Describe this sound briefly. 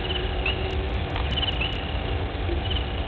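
Dusk bushveld ambience.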